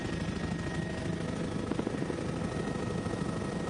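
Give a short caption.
Helicopter in flight heard from inside the cabin: steady engine and rotor noise with a rapid, even rotor chop and a thin high whine.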